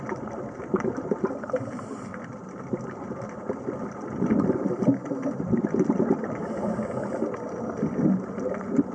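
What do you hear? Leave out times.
Underwater noise picked up through the camera housing: a continuous churning rumble with bubbling that rises and falls.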